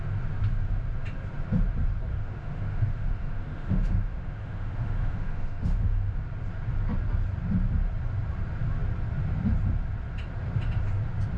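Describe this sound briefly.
CAF Urbos 100 tram running on its rails, heard from the cab: a steady low rumble from the motors and wheels throughout.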